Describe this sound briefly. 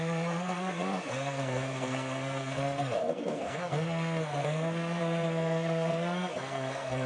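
Chainsaw cutting through wood, its engine note wavering up and down as it works.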